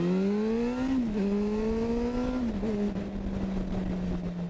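Suzuki GSR 600 inline-four motorcycle engine accelerating through two upshifts: the pitch rises, drops about a second in, rises again, drops a little past halfway, then holds steady at cruise.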